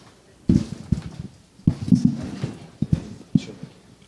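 Irregular knocks and bumps on a desk microphone, about seven in all, the loudest cluster around two seconds in: handling noise as the microphone is touched and moved.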